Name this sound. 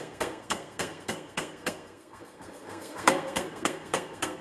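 power hammer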